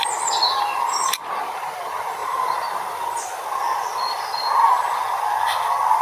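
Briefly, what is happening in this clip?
A large flock of migrating common cranes calling overhead, their many calls overlapping into a continuous chorus.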